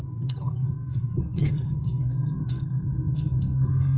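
Close-up eating sounds: chewing and lip smacks as rice and grilled dried fish are eaten by hand, with one sharp click about one and a half seconds in. Under it runs a steady low hum that grows louder near the end.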